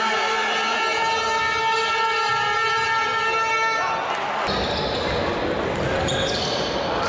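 Live basketball game in a large arena hall: a steady horn-like tone sounds for about the first four seconds, then stops. After that comes crowd noise with ball bounces and short high squeaks on the court.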